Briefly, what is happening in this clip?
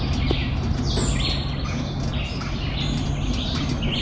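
Birds chirping in the forest canopy, many short high calls repeating irregularly, over a low steady rumble.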